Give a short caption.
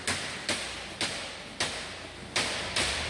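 Packing-shed clatter from cartons and crates on a gravity roller conveyor.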